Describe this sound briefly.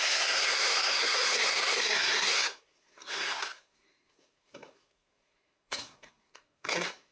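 Cordless drill with a hole saw cutting through a plywood board: a short trigger blip.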